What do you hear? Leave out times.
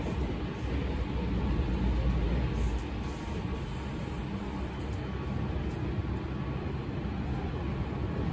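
Running sound of a JR West 207 series electric commuter train, heard from inside the car: a steady rumble of wheels on the rails with a scattering of clacks over rail joints. Under it is a low steady hum from the train's Mitsubishi transistor-inverter traction drive.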